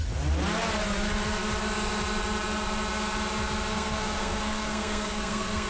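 DJI Mavic Air 2 quadcopter's motors and propellers spinning up, the whine rising in pitch under a second in as it lifts off. It then hovers with a steady, even propeller whine.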